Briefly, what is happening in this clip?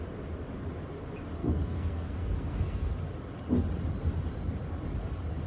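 New York subway car running, heard from inside the car.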